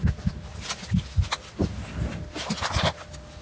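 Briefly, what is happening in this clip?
Handling noise: scattered soft knocks and rustles as stuffed toys are moved about close to the microphone.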